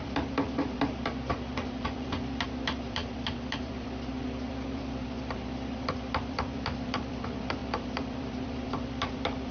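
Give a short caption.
Steel chisel being driven into a block of wood the carver believes is birch, cutting a groove.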